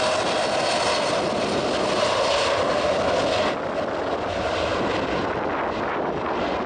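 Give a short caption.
Boeing 757 jet airliner's engines at takeoff thrust during its takeoff roll.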